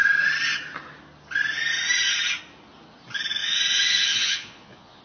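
Raccoons in a tree hollow calling: three high-pitched calls of about a second each, roughly a second apart.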